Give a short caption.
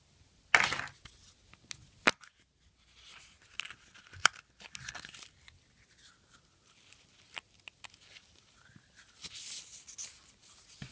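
Paper crinkling in irregular bursts as Kinder Surprise toy leaflets and wrapping are unfolded by hand.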